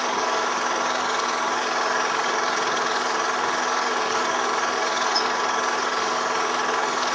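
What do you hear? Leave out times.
Film projector running steadily, its motor and film transport making an even mechanical whirr with a few faint clicks.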